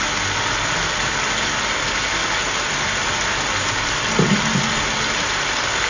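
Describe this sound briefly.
Aubergine pieces frying in a saucepan, a steady sizzle.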